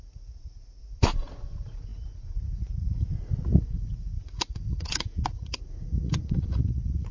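Beeman air rifle firing a single slug shot about a second in: one sharp crack. Several lighter clicks follow later, over low handling and wind rumble.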